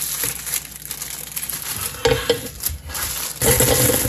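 A plastic produce bag crinkling as it is handled and opened, then baby potatoes tumbling out of it into an enamel colander near the end in a quick run of knocks and clatter.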